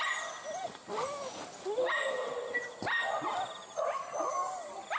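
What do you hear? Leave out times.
Hunting dogs of a pack yelping and baying as they chase a wild boar, with many short overlapping calls rising and falling in pitch.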